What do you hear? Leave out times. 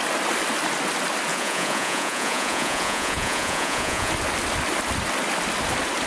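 Fast-flowing mountain river rushing and splashing over rocks, a steady noise of rapids.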